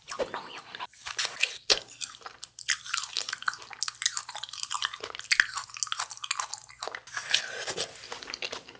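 Close-up biting and chewing of a frozen jelly ball coated in hard tanghulu candy, with many crisp crackling crunches.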